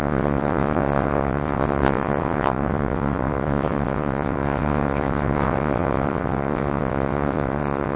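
Steady noisy rumble of walking along an enclosed walkway with a handheld camera, with two sharp clicks about two seconds in.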